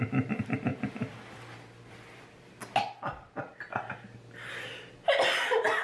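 People gagging and coughing, with stifled laughter, at the smell of freshly cut-open durian; a loud, harsh cough-gag comes near the end.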